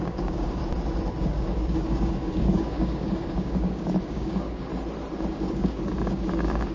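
Custom cross-XY 3D printer printing at high speed: its motors drive the print head rapidly back and forth, giving a steady hum under a constantly changing buzz.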